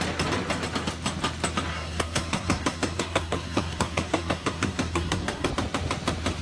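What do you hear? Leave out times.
Atlas Copco hydraulic breaker on a Caterpillar excavator hammering rock, a run of rapid, evenly spaced blows over the excavator's steady diesel engine drone.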